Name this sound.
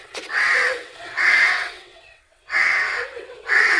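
crow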